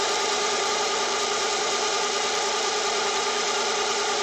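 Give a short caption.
Benchtop mini lathe running steadily with a whine from its motor and gearing as it turns an ABS tone ring, cutting it down into a spacer.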